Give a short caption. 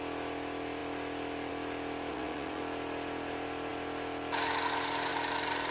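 Hydraulic pump unit running steadily with an even motor hum.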